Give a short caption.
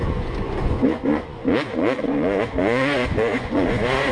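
Dirt bike engine under hard riding, revving up and dropping back again and again as it accelerates, shifts and rolls off through the turns, over a steady low rush of wind and engine rumble.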